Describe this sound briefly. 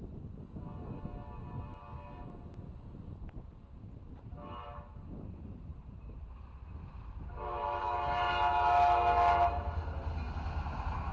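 Horn of a Tri-Rail F40PH-2C diesel locomotive sounding the grade-crossing pattern as the train approaches.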